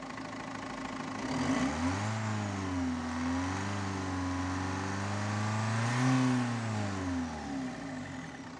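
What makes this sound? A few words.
diesel engine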